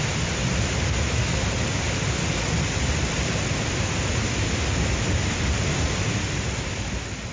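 A steady rushing noise with a fluctuating low rumble underneath, fading out at the very end.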